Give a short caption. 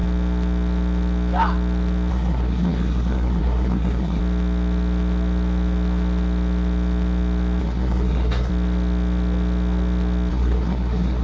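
Steady loud low electrical hum with a stack of overtones, typical of mains hum on the recording, with about five sharp wooden knocks from pine practice boards being struck and handled.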